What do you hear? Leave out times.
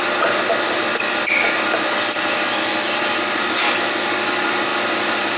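Kent KGS-200 surface grinder's wheel spinning with a steady whine.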